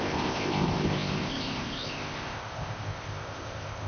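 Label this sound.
insects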